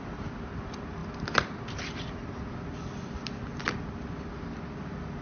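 Small scissors snipping through yarn, two sharp snips about a second and a half and three and a half seconds in, over quiet handling of yarn and a crochet hook.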